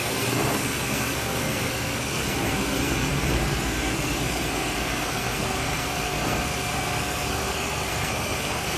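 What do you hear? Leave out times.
Steady hum of a vertical machining center and shop machinery running, with several steady tones.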